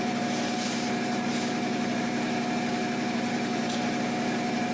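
A steady machine hum from a running room appliance, holding an even pitch throughout, with a few faint soft scrapes of wire being worked by hand with pliers.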